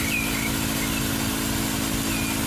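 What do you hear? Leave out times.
Short bird chirps, repeated several times, over a steady hiss and a low hum.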